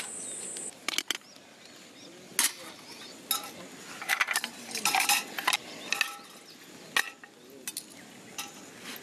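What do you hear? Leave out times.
Camping gear being handled, with irregular light metallic clinks, taps and knocks in short clusters.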